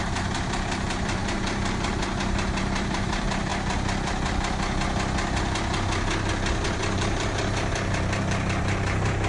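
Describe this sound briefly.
The International DT466 inline six-cylinder diesel of a 1986 International S1800 school bus idling steadily, shortly after a cold start.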